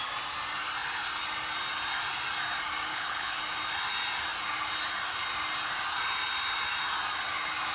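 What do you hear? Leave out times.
Hand-held hot-air blower running steadily, blown down onto wet pour-art resin.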